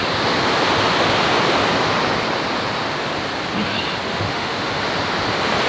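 Steady rush of a fast mountain river's rapids, growing a little louder near the end.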